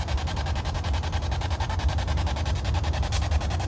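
Spirit box sweeping through radio stations: a steady hiss of static chopped into rapid, evenly spaced pulses, with a low hum underneath.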